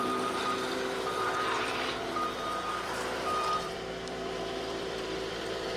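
Caterpillar 242D skid steer's diesel engine running steadily as the machine drives, with its alarm sounding a string of high, evenly repeated beeps that stop about three and a half seconds in.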